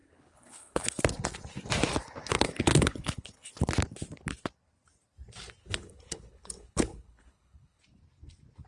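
Loud rustling and crackling handling noise on the microphone of a handheld camera on the move, heaviest in the first half, then thinning to scattered clicks and soft rustles.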